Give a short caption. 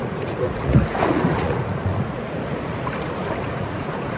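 Steady rush of river water running past a canoe, with a few louder bursts.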